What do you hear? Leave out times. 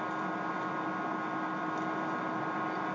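Steady electrical hum with fixed tones at an even level, over which a few faint ticks sound at scattered moments as a plastic opening tool pries ribbon-cable connectors off the iPhone 4 logic board.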